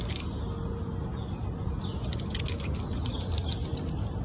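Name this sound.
outdoor ambience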